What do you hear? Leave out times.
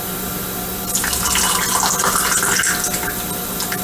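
Hot water poured from a stovetop kettle into mugs, splashing and trickling, over a steady low hum.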